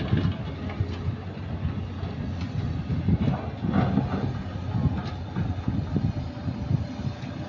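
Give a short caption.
Hitachi hydraulic excavator's diesel engine running steadily under load.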